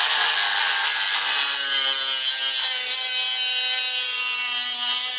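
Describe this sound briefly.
Angle grinder with a cut-off disc cutting through steel plate: a loud, steady high whine whose pitch wavers as the disc bites.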